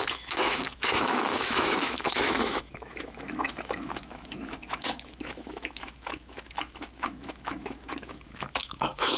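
Close-miked mouth sounds of eating spicy beef-intestine hot pot with noodles: loud wet slurps in the first three seconds and again near the end, with quieter chewing and small clicks between them.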